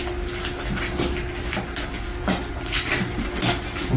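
Tourniquet strap being pulled tight and handled around a manikin's arm: scattered light clicks and rustles, with a sharper click about three and a half seconds in.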